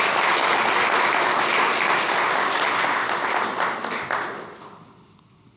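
Audience applauding, many hands clapping together, dying away between about four and five seconds in.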